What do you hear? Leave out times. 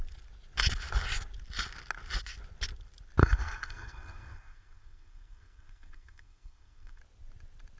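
Snow and jacket fabric scraping and rustling against a chest-mounted GoPro as a snowboarder shifts through deep powder, over a steady low rumble of wind on the microphone.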